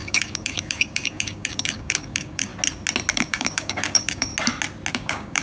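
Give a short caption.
Metal spoon clinking against a ceramic mug and a small glass.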